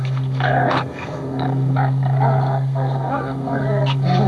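Pomeranian puppies growling while they tug at a rope toy.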